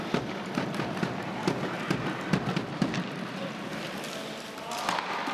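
Sledge hockey on ice: rapid, irregular clacks and knocks of sticks and their spiked picks striking the ice and the puck as players push their sledges along.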